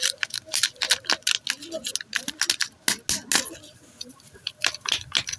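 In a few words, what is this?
plastic packaging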